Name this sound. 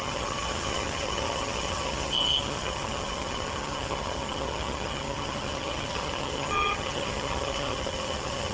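road traffic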